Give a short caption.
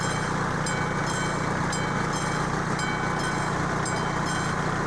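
Level-crossing warning bell, the classic electric bell of an AŽD 71 crossing signal, ringing on and on with an even, repeating beat. Under it runs a steady low engine hum from a car idling at the lowered barrier.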